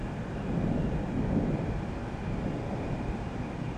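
Continuous low rumble of thunder from a lightning storm, swelling louder about a second in.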